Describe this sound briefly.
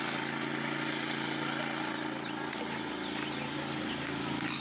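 An engine running steadily at an unchanging speed, a constant low hum, with a few faint sharp clicks scattered through it.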